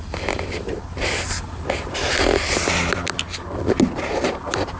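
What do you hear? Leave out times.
Rustling and handling noise from a handheld camera being moved about.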